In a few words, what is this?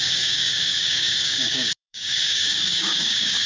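insects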